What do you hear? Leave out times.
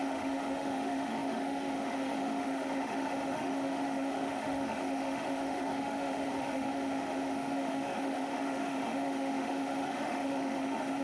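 Glassworking bench torch burning: a steady rushing flame noise with a constant low hum under it.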